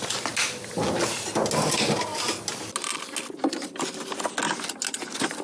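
Hands handling plastic trim covers and clips around a hybrid battery pack: scattered small clicks, knocks and rubbing, with one louder knock about two-thirds of the way through.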